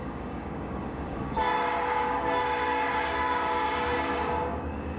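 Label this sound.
train horn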